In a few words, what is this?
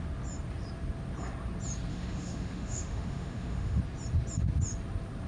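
bird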